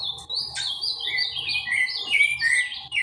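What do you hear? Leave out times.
Caged sabiá-gongá singing in three long phrases of rapid, clear, falling notes, with pauses between them.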